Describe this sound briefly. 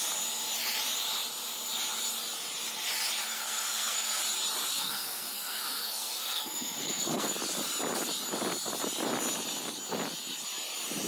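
Corded electric leaf blower spinning down with a falling whine.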